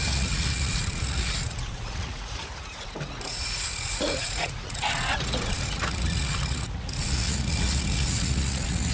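Wind buffeting the microphone on a boat at sea, a steady low rumble, with a fishing rod's reel being cranked in against a heavy fish and a few light knocks.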